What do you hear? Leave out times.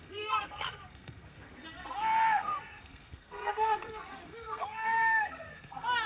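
People's voices shouting and calling out across a football pitch during play, in short repeated calls over a low steady rumble.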